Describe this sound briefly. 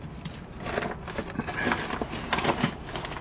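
Paper mailer bag rustling and crinkling as hands work inside it and tip it to get the contents out.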